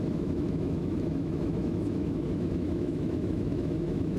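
Steady low engine and airflow noise of a jet airliner heard from inside the passenger cabin as it climbs out after takeoff.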